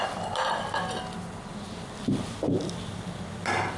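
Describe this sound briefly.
A utensil clinking and knocking against a dish while boiled varenyky are stirred together with fried onion. It makes a dozen or so irregular strikes, several of which ring briefly.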